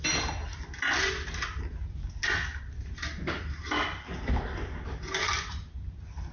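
Silicone spatula scraping and stirring thick banana bread batter against the sides of a ceramic mixing bowl, in irregular strokes about once a second that die down about five and a half seconds in.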